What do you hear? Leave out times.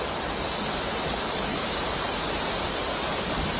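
Heavy rain and rushing floodwater, a steady hiss that changes abruptly several times as one clip cuts to the next. In the last stretch it is quieter, with a low steady hum underneath.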